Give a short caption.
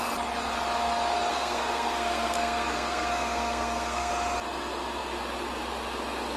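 Ecovacs Deebot robot vacuum running steadily, a continuous motor and suction whir. The sound shifts abruptly a few times.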